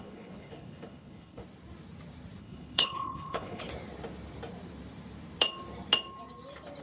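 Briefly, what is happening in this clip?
Hammer blows on a steel wheel mounted on a lathe, each a sharp metallic clank that rings on briefly.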